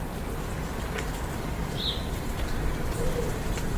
Bridport, Dorset, UK - Dawn Chorus 1
Dawn Chorus on a very wet and windy Sunday morning.
3 May 2015, 05:40